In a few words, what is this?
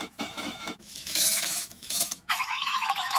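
glass and sugar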